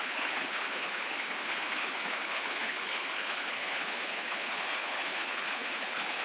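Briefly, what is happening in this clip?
Rocky stream rushing over stones and small rapids, a steady, unbroken water noise.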